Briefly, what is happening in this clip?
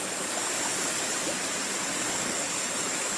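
Forest stream running over rocks: a steady, even rush of water, with a high-pitched pulsing tone held above it throughout.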